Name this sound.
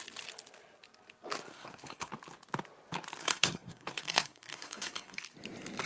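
shrink wrap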